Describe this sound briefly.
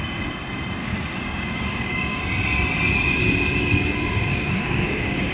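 Hitachi Rock double-deck electric train pulling in along the platform: the electric traction equipment whines in several tones over the rumble of the wheels on the rails, getting louder as the train comes alongside.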